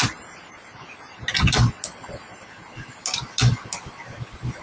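Scattered sharp clicks and taps of a computer mouse and keyboard, a few in quick clusters, with quiet between.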